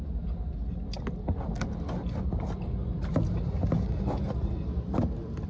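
Handling noise from a phone being moved and repositioned: scattered light taps and clicks, with three sharper knocks in the middle, over a steady low hum inside the car.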